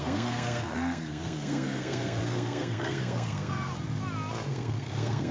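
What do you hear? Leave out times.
Dirt bike engines revving up and easing off again and again as the bikes ride through the track's turns, the pitch rising and falling with each burst of throttle, with more than one bike heard at once at times.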